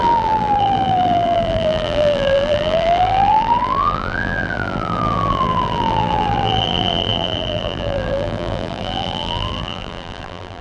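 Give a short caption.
Siren of a police escort vehicle in a motorcade, sounding a slow wail.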